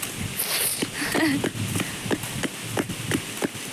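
A series of short, sharp knocks or taps, about three a second and slightly uneven.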